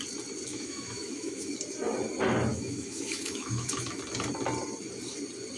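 Hand squishing small raw fish coated in turmeric, salt and oil against a metal pan: faint wet squelching, with one louder squelch about two seconds in.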